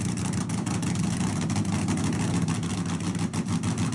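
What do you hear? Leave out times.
Drag race car's engine running at a steady idle through open exhaust: a fast crackle of exhaust pulses over a steady low drone.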